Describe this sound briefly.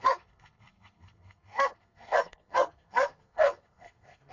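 A young Posavac hound barking again and again in sharp single barks, sometimes in quick runs of three or four. It is baying at a wild boar during training.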